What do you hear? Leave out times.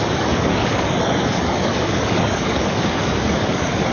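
Steady rush of a river pouring over small waterfalls and cascades between boulders.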